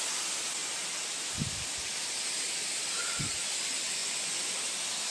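Steady rushing hiss of the Palaruvi waterfall, water falling down a rock face into a pool. Two brief low thumps about one and a half seconds in and again nearly two seconds later.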